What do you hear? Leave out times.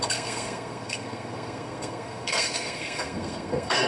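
A spoon scraping and clinking against a metal pot as peas are scooped out: a few light clicks and scrapes.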